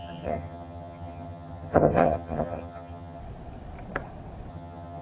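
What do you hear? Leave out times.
Sounds from a Hobie Pro Angler 12 fishing kayak on the water: a steady low noise of water and wind around the hull.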